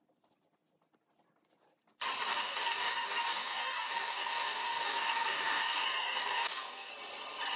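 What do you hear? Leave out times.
Band saw cutting through a thick block of wood.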